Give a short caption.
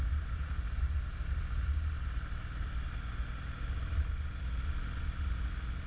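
A 2009 Harley-Davidson Dyna Super Glide's Twin Cam 96 V-twin engine running on the move, heard with heavy wind rumble on the microphone.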